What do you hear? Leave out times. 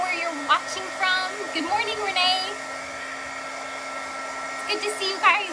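Handheld craft heat tool (embossing-style heat gun) switching on and blowing hot air steadily: an even rush of air with a constant motor whine, noisy. It is drying a freshly brushed coat of chalk paint.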